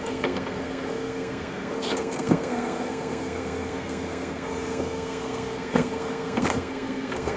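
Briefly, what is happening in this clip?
John Deere compact utility tractor's diesel engine running steadily under load with a constant hydraulic whine as the backhoe digs out a tree stump. Occasional sharp knocks and cracks come from the bucket and roots as the stump is pried loose.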